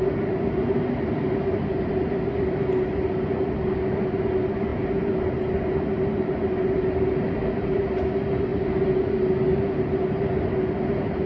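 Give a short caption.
A steady machine hum, one constant tone over an even rushing noise, that does not change in pitch or level.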